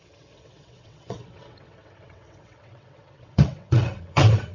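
Boiled elbow macaroni tipped into a steel pot of chicken and vegetable masala: a soft drop about a second in, then three loud wet thuds in quick succession near the end.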